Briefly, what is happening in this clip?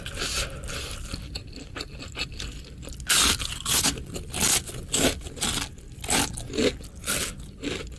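Close-miked eating.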